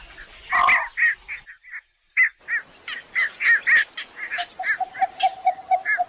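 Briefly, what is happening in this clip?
Recorded lure calls of the belkok sawah, a rice-field bird. They are short, sharp call notes repeated singly and in quick runs.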